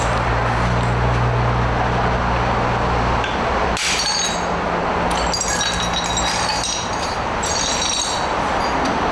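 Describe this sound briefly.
Hammer tapping and chipping at a porcelain sink, with scattered sharp knocks and porcelain shards clinking and breaking off, over a steady background noise.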